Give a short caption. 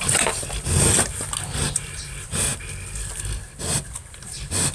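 Pigs grunting.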